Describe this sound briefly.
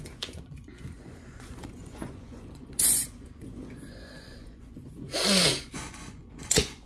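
Handling of a snack packet: a few sharp clicks and crinkles.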